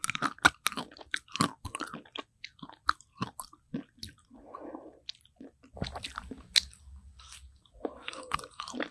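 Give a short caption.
Close-miked crunching and chewing of an Okdongja ice cream bar's hard milk-and-chocolate coating: bursts of sharp crisp crunches, with quieter chewing between.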